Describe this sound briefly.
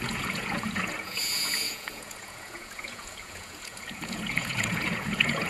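Scuba regulator breathing heard underwater.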